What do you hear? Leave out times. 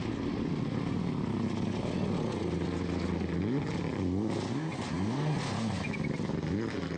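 Rally cars driven flat out on special stages, one after another: the engines rev hard.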